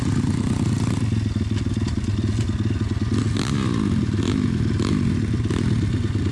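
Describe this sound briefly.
Pit bike's small single-cylinder four-stroke engine running at low, steady revs, with a few short rises in revs. Occasional knocks come over the engine.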